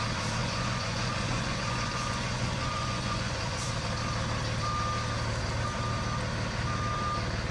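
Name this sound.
backup alarm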